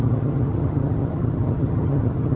Niederaußem, powerplant - transformer station
hum and buzz of transformer station at powerplant Niederaußem near Cologne